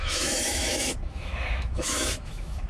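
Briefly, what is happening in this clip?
A person slurping instant ramyeon noodles from a metal pot: a run of short, noisy slurps with breathing between them.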